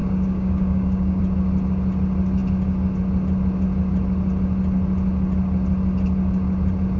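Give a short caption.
Vehicle engine idling with a steady, unchanging hum while stopped in heavy traffic.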